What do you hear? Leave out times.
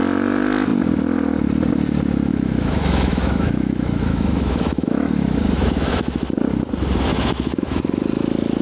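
Suzuki DR-Z single-cylinder motorcycle engine running under way.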